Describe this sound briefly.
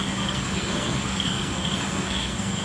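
Night insects chirping.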